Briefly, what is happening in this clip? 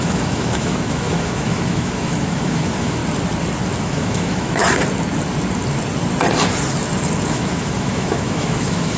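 A utensil stirring and tossing spaghetti through meat sauce in a nonstick frying pan, with a few sharp clinks against the pan.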